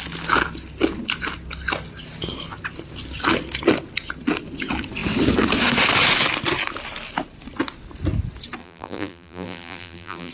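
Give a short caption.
Hard frozen ice being bitten and chewed: many sharp crunches in irregular succession.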